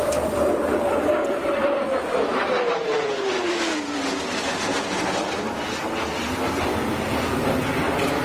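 F-15 fighter jet's twin turbofan engines running loud as the jet passes overhead. The engine tone drops steadily in pitch about one and a half to three and a half seconds in as the jet goes by and moves away.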